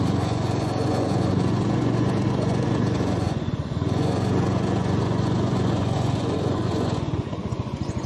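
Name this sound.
motorbike engine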